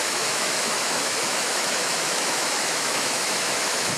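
Water rushing over a small stepped weir in a stream: a steady, loud rush of falling water.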